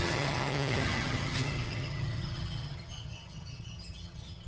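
A low, steady engine-like hum with a rushing noise that fades away about three seconds in, and a short click about one and a half seconds in.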